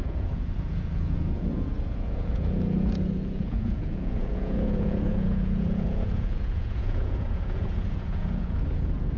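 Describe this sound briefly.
Car driving hard on a winding road: a steady low rumble of engine and road noise, with the engine note swelling and fading several times as the throttle is worked.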